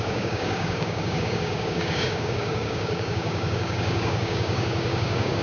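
Suzuki V-Strom 650's V-twin engine running at low revs as the motorcycle rolls slowly inside an enclosed rail-shuttle carriage, with a steady hum and a brief hiss about one and a half seconds in.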